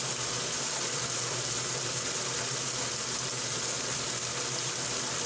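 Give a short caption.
Old top-loading washing machine running empty, with a stream of water pouring into the tub: the steady rush and splash of falling water over a constant mechanical hum.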